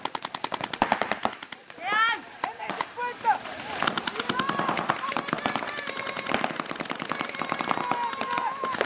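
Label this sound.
paintball marker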